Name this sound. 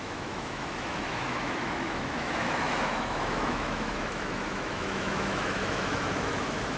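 vehicle engine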